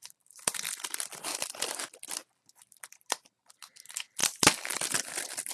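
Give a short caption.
Clear plastic shrink-wrap being torn and peeled off a Blu-ray case. A few sharp clicks and short crackles come first.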